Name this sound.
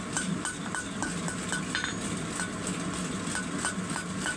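hammer on anvil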